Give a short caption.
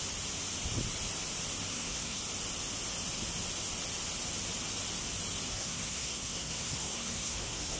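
Heavy tropical downpour falling on a lawn and trees, a steady even hiss that holds at the same strength throughout.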